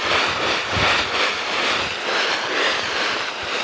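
Footsteps crunching through deep dry leaf litter in a steady walking rhythm, with soft thuds at each step.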